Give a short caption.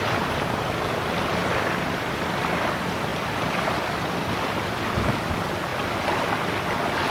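Steady rush of wind on the microphone over open river water.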